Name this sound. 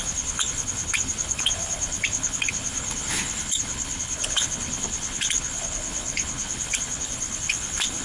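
bird beak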